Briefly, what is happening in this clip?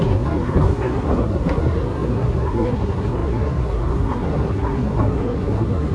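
Escalator running under a rider: a steady low mechanical rumble with scattered light clicks.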